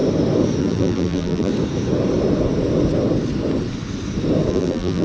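A steady low rumble, with a few faint clicks from a kitchen knife slicing through ginger held in the hand.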